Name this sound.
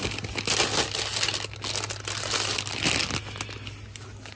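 plastic bag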